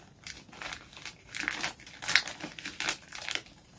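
Clear plastic wrapping crinkling as a pair of sunglasses is slid back into it, in faint irregular crackles that are loudest a little past the middle.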